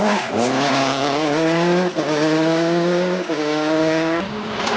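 Subaru Impreza rally car's turbocharged flat-four engine pulling hard under acceleration. Its note climbs, drops sharply at two upshifts about two and three and a half seconds in, then breaks off into a rush of noise a little after four seconds.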